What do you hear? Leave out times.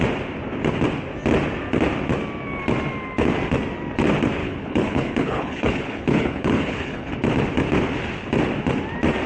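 Fireworks display.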